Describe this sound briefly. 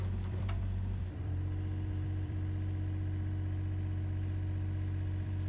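Takeuchi TB230 mini excavator's diesel engine running steadily under load while it digs, with scattered scrapes and knocks.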